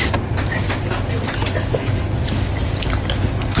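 A person chewing a mouthful of hot dog sausage, with soft wet mouth clicks, after a short breathy burst at the start. A voice begins just at the end.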